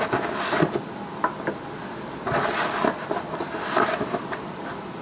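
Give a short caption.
Pierogies being dropped by hand into a pot of boiling water: several irregular splashes and plops.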